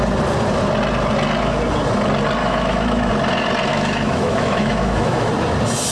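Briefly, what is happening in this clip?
Tatra 813 8x8 truck's diesel engine running under load as the truck crawls through deep mud.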